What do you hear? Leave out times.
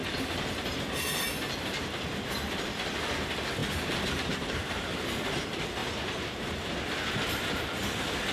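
Loaded iron-ore hopper cars (ore jennies) rolling past close by, steel wheels clicking over bolted rail joints in a steady rumble, with a few sharper metallic clanks.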